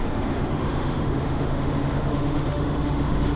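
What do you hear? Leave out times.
Mercedes-Benz Citaro city bus's rear engine idling steadily while the bus stands still.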